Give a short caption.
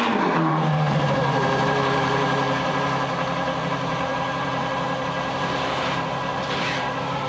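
Ferrari F12 N-Largo S's V12 engine cold-starting.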